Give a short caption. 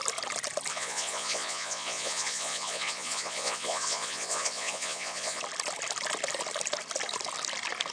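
Steady trickling, water-like noise: a dense crackling hiss with no pauses.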